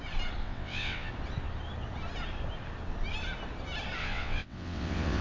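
Birds calling outdoors, several short clusters of chirps over a low rumble of background noise. About four and a half seconds in, the sound cuts to a steady low hum.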